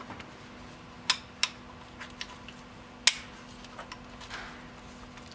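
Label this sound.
file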